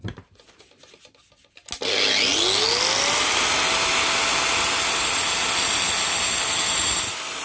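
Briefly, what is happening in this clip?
Electric angle grinder with a sanding disc, sanding a brass ball.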